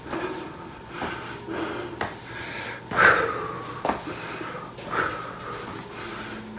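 Heavy breathing of a hiker climbing steep stone steps, with the scuff and tap of footsteps on the stone. One breath about two and a half seconds in is louder than the rest.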